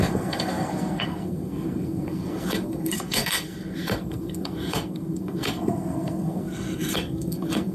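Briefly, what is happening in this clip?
Mora Kansbol knife carving seasoned ash wood.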